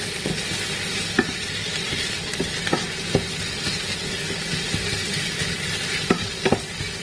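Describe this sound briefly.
Chopped garlic and red onion sizzling in hot oil in a stainless steel pot. A wooden spatula stirs them, knocking against the pot at irregular intervals.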